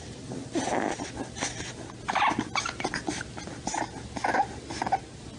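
Bulldog puppy making a string of short, quiet breathy sounds and small vocal noises, about seven of them spread over a few seconds.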